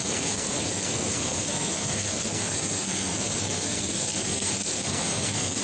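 Steady hissing outdoor background noise with a faint low machine hum underneath and a few light ticks.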